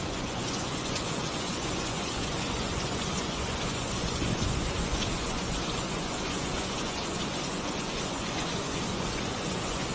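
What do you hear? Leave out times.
Heavy rain falling on a tin roof: a steady, even hiss.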